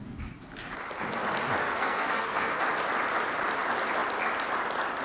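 Audience applauding, building up about half a second in and tapering off near the end.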